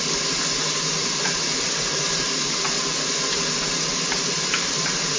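Steady sizzle of chopped bacon frying and rendering its fat in an Instant Pot on the sauté setting, with a few faint light clicks of a spoon stirring in a glass measuring cup.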